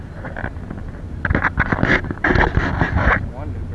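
About two seconds of indistinct voice sounds close by, in short choppy bursts starting about one and a half seconds in, with no words that can be made out.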